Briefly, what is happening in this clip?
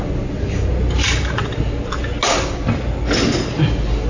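A few light metallic clicks and clinks of screws being picked out of a metal parts tray.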